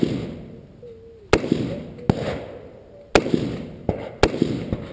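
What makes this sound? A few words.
rifle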